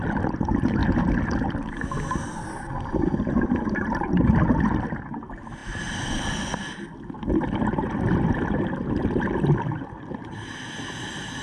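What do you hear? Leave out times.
Scuba diver breathing through a regulator underwater.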